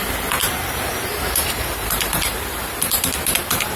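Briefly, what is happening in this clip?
Keys of a Casio fx-991MS scientific calculator being pressed: faint, irregular clicks, some in quick runs of several, as a calculation is keyed in.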